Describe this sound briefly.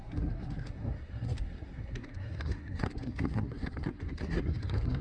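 Mountain bike riding fast down a dirt forest trail, picked up from the handlebars: knobbly tyres rumbling over dirt and roots, with the bike rattling and clattering over the bumps and wind buffeting the microphone.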